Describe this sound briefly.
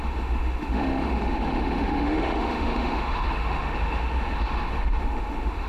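Dirt bike engine being ridden, revving up in repeated rising runs and easing off between them, over a steady low rumble.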